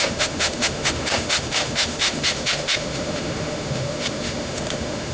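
Hair-shaping razor scraping down a twisted section of wet hair in about a dozen quick, faint strokes over the first three seconds.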